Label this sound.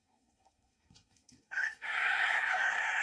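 rooster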